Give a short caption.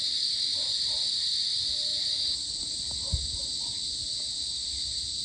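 Evening insect chorus of crickets and similar insects.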